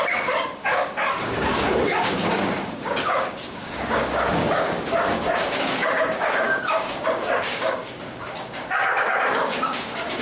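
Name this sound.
parakeet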